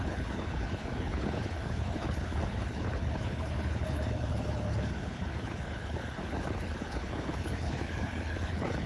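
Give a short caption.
Side-by-side UTV engine running steadily, heard from inside the cab as it drives along a dirt track, a continuous low drone with road noise over it.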